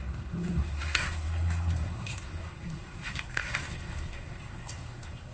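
Small pebbles clicking and soil crunching as they are set by hand on top of a potted succulent, with a few scattered clicks.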